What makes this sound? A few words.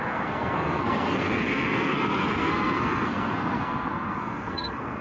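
car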